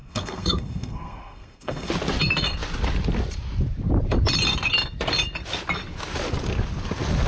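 Glass bottles clinking and knocking against each other as they are lifted from a bin and dropped into a crate already holding bottles: a run of sharp, ringing clinks in several bunches.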